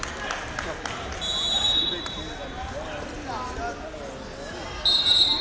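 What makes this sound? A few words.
whistle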